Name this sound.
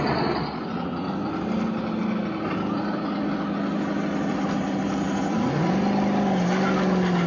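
RC car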